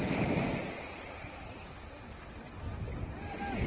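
Small waves washing up the beach in the shallow surf, swelling in the first second and again near the end, with some wind on the microphone.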